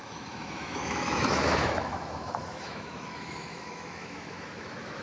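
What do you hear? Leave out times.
Highway traffic: a motor vehicle passes close by.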